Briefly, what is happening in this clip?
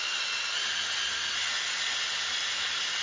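Cordless drill running steadily with a thin whine, driving a 12 x 1.5 mm tap into a head-bolt hole of an aluminium Cadillac Northstar engine block to cut fresh, oversize threads.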